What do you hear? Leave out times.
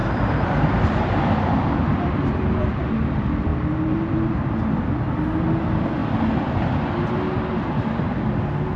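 Road traffic passing steadily: cars and a double-decker bus driving by close at hand.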